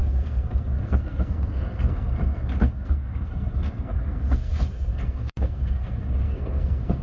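Narrow-gauge heritage train carriage under way, heard from inside the wooden coach: a steady low rumble of the wheels on the track, with frequent clicks and rattles from the carriage. The sound cuts out for an instant about two thirds of the way in.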